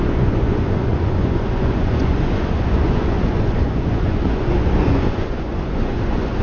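Heavy wind noise buffeting the camera microphone while riding a Yamaha Aerox 155 scooter at a steady speed, with the scooter's single-cylinder engine holding a steady hum underneath.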